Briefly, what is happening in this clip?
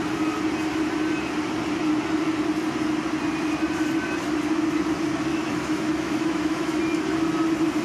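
MBTA Red Line subway train running: a steady rumble with a constant hum.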